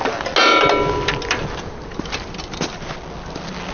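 A single metallic clank with a short ringing decay about half a second in, then faint clicks and handling noises from a BSA trials motorcycle being readied for a kick-start. The engine is not yet running.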